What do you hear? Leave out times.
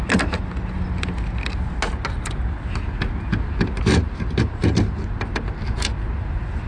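Irregular clicks, taps and knocks of plastic tailgate trim and small bolts being handled and fitted back onto a Mercedes A-Class W169, over a steady low background rumble.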